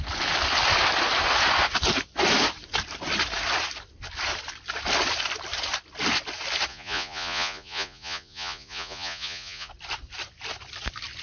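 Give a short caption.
A plastic gold pan being shaken and swirled under shallow stream water, sloshing water in and out over its load of sand and gravel.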